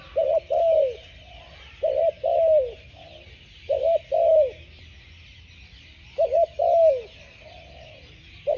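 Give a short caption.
Spotted dove cooing: low coos that fall in pitch, mostly in pairs, repeated phrase after phrase with short pauses between.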